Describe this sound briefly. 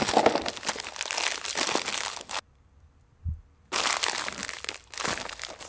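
Crinkly white packaging pouch around an O2 sensor being handled and pulled at one-handed: a dry crackling rustle.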